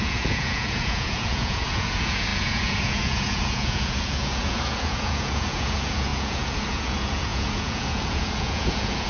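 Road noise heard inside a moving car on a wet highway: a steady low rumble of engine and tyres with a hiss of tyres on wet tarmac.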